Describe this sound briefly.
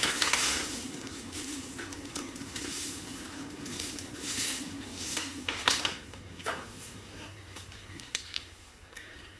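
Kitchen utensils and bowls being handled.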